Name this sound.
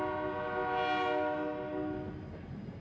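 freight train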